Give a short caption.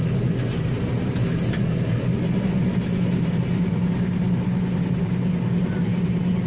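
Combine harvester running steadily while its unloading auger pours wheat into a trailer.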